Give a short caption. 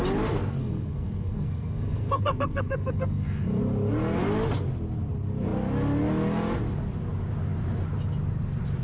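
Nissan 350Z's 3.5-litre V6 heard from inside the cabin while driving, its note climbing and dropping again and again as the car accelerates and changes gear through the manual gearbox.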